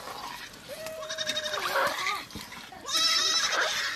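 Bleating livestock: two wavering calls, the first about a second in and the second, shorter one about three seconds in.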